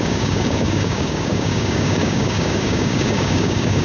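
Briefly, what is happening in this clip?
Car air conditioning running, the dash vent blowing a steady rush of air with a low hum underneath. The system is cooling: the vent air falls from the mid-40s to the mid-30s °F.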